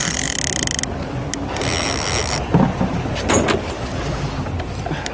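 Fishing reel being cranked in short spells, its gears whirring, as a hooked albacore tuna is reeled in. Two sharp knocks come a little after the middle.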